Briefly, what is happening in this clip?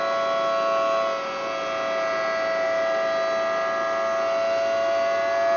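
3D-printed miniature Thunderbolt siren with 5/6-port choppers sounding a steady chord at full speed.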